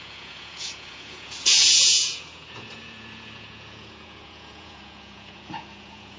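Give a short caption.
Rear-loader garbage truck approaching, its diesel engine growing louder.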